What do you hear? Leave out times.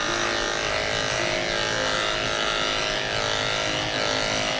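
Corded electric pet grooming clippers running with a steady buzzing hum as they shave off a severely matted coat close to the skin.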